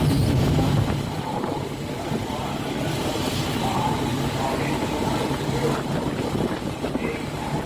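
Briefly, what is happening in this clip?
Several sportsman modified dirt-track race cars' V8 engines running at low speed.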